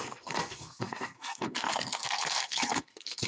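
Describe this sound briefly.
A trading-card hobby box being opened: a few light cardboard taps and scrapes.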